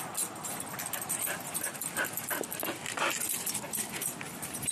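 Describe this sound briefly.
Corgi-husky mix dog whining, with clicking and high metallic jingling as it moves.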